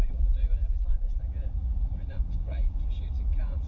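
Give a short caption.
Steady low rumble of a car's engine and tyres heard inside the cabin while driving along at a constant pace, with quiet voices coming and going over it.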